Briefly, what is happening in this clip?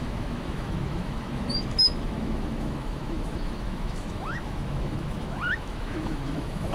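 Patagonian mara calling.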